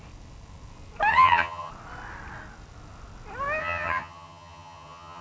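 Harp seal calling twice: a loud, high call about a second in and a softer, lower one a couple of seconds later, each rising and then falling in pitch.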